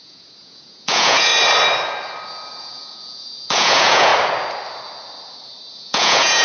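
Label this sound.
pistol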